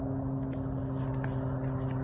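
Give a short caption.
A steady low mechanical hum with a slight, slow drop in pitch, over a faint rushing noise, with a few faint clicks.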